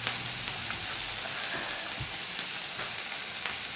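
Beef satay skewers basted with a sweet soy sauce mixture, sizzling on a tabletop grill plate: a steady hiss with a few small pops.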